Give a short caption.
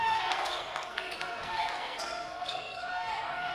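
Live gym sound of a basketball game: a ball dribbling on the hardwood court amid shouting voices from players and crowd.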